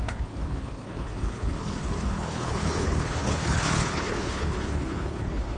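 A motorbike rides past close by, its engine swelling to a peak about four seconds in and then fading, over the steady low rumble of street traffic.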